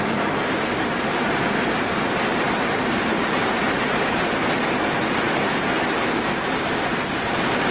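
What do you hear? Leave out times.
Heavy rain falling on a car's roof and windows, heard from inside the cabin: a steady, even hiss.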